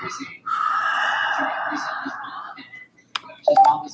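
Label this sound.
voice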